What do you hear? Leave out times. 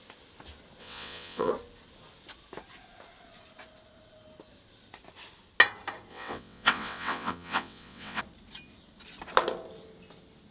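Aluminium cookware clattering: scattered metal knocks and clinks as the tiers and lid of a steamer pot are handled and set down, several of them sharp.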